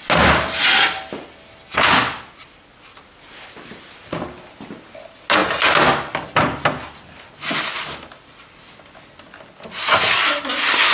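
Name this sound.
track saw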